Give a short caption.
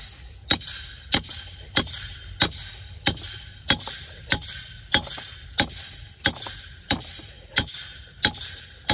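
Hammer blows on a metal rod being driven into hard, dry ground.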